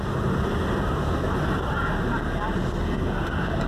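Steady low engine and road noise heard inside the cabin of a Range Rover moving slowly.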